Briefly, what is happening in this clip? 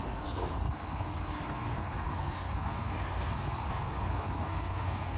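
Steady, high-pitched chorus of insects trilling without a break, with a steady low machine hum underneath.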